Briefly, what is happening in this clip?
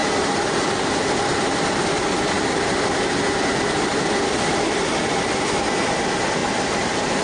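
Stainless steel air-bubble vegetable washing machine running: a steady rushing noise of its blower and bubbling water, with a faint high whine.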